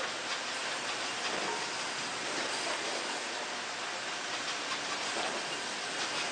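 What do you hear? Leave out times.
Panel-saw outfeed line running: roller conveyors and a sheet stacker make a steady, loud industrial din with frequent knocks and rattles as the wooden panels are moved along.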